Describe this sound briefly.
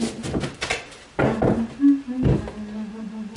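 A deck of oracle cards shuffled by hand.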